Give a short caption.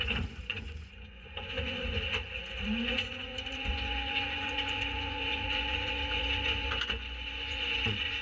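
Leach rear-loader garbage truck's hydraulic packer blade crushing a white cabinet in the hopper.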